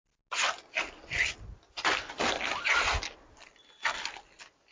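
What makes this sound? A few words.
saree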